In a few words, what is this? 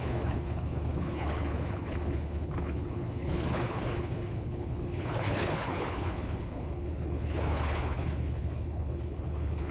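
boat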